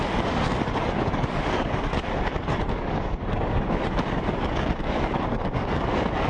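Wind buffeting an action camera's microphone, a loud, steady, rumbling rush of noise.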